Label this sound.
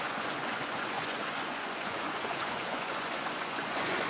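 stream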